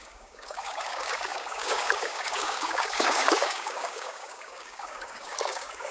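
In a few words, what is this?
sea waves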